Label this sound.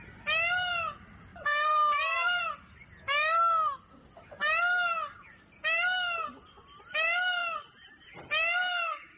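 peacock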